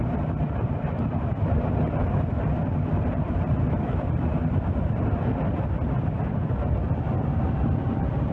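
Kawasaki Versys 650 parallel-twin engine running steadily at cruising speed, mixed with wind and road noise as heard on the moving motorcycle.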